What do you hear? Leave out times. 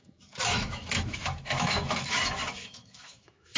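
Cordless drill-driver running in short bursts, amid metal clicks and clatter, as screws are driven into a gas furnace's sheet-metal burner area to mount a new igniter.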